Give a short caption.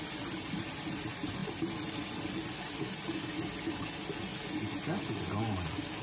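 Kitchen faucet running steadily into a stainless steel sink as shampooed hair is scrubbed under the stream.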